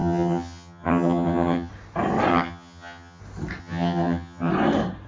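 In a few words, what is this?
dog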